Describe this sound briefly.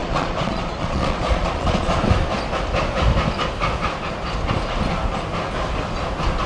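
Narrow-gauge steam train pulling away.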